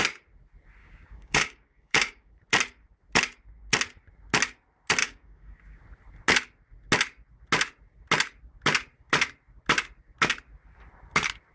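WE M.E.U. 1911 green-gas blowback airsoft pistol fired empty with no BBs: about seventeen sharp shots, each with the slide cycling, at a steady pace of nearly two a second with one longer pause about halfway. The magazine's gas is being used up.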